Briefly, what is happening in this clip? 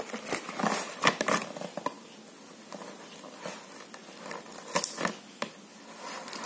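A cardboard product box and its plastic wrapping being handled and opened by hand.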